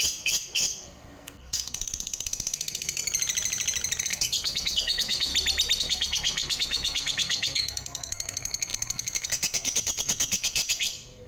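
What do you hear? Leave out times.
Lovebird calling.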